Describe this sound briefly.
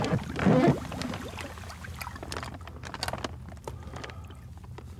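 Water sloshing and splashing as a man bathes in a plastic-lined pit of water, scooping and pouring it over himself.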